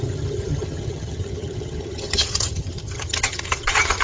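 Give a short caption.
Broken mirror glass crunching and crackling under a car tyre in several bursts, over the low steady running of the car's engine.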